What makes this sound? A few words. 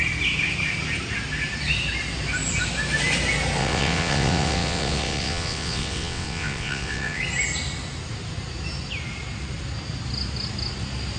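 engine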